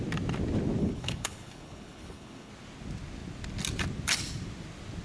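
Sharp metallic clicks and clacks of a Rock River Arms LAR-47 rifle being handled and loaded with an AK-pattern magazine, a few light clicks early on and a louder cluster of clacks as the magazine is rocked into the magwell, the loudest about four seconds in.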